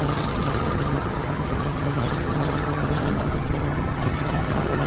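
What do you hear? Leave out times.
Motorcycle engine running on the move, with wind and road noise.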